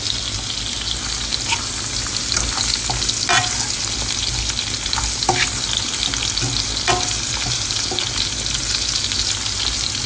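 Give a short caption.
Beef merguez sausages sizzling in hot fat in a frying pan: a steady crackling hiss.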